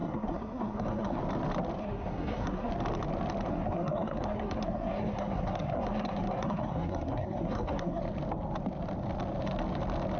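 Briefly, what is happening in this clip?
Steady rumble of bicycle tyres and wind buffeting on the camera microphone while riding, with many small clicks and rattles.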